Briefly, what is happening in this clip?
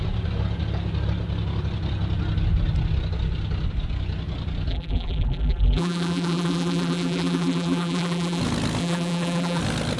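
Messerschmitt Bf 109 fighter's V12 piston engine running as the plane moves along the runway, a steady drone whose pitch slowly falls.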